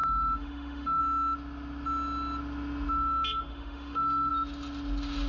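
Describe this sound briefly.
Dump truck backing up.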